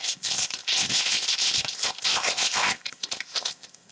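Trading cards handled close to the microphone: rapid scraping and rustling of card stock sliding against card stock, which stops abruptly about three-quarters of the way through.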